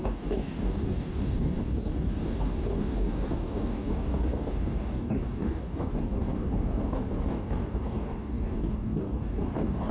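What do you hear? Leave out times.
A TER 2N PG double-deck electric multiple unit pulls out and runs past close by. Its wheels rumble and click over the rail joints and points.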